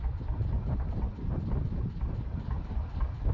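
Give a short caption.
Fishing boat's engine running steadily, with a fast, even beat.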